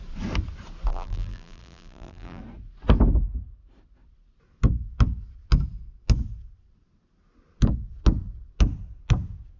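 A hammer driving nails through a short wooden block into a length of framing lumber. The sharp strikes come about two a second: four, a pause of about a second, then a run of about eight. Before the nailing there are duller knocks and scraping, with one heavier thump.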